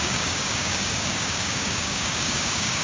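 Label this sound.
creek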